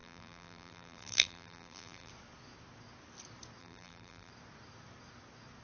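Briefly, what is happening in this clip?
A steady, high-pitched insect chorus.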